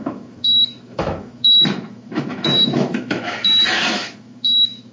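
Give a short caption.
A spatula scraping and stirring thick caramel and nuts in a small nonstick frying pan.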